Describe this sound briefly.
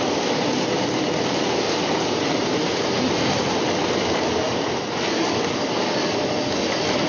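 Budapest line 2 tram running, heard from inside the car: a steady rumble of steel wheels on rails with faint drawn-out wheel squeal at times.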